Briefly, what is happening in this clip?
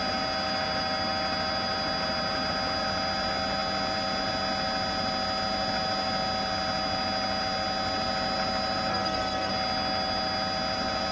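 A steady hum, with several constant whining tones over a low rumble and no change in level.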